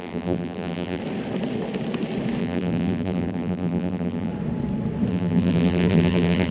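Electric longboard's wheels rolling over a gravel trail: a steady, gritty rumble with a hiss above it that grows a little louder near the end.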